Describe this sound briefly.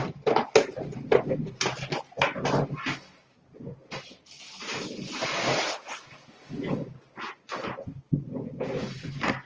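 Cardboard hobby boxes and foil card packs being handled and opened: a quick run of crackles, scrapes and taps of cardboard and wrappers.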